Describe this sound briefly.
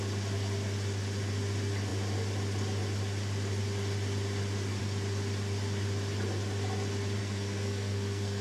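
Hoover Dynamic Next washing machine's drain pump running with a steady hum.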